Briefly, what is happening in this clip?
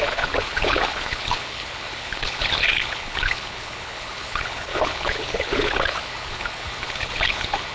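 Shallow water splashing and sloshing in short, irregular bursts.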